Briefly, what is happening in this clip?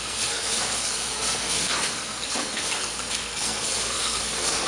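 Automatic carton packing machine running over a roller conveyor: a loud, steady hiss with frequent clicks and knocks.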